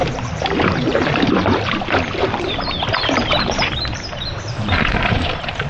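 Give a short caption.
Hooked trout splashing at the water's surface as it is played to the bank and scooped into a landing net, with water sloshing and many small sharp clicks and knocks.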